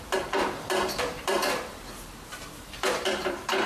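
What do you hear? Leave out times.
Motorcycle exhaust pipes, collars and rings clinking and rattling as they are worked into place by hand, in several bursts of metal clatter with short pauses between.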